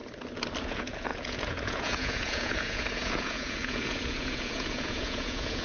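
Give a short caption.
Wind rushing over the microphone, with tyre and frame noise, during a bicycle descent.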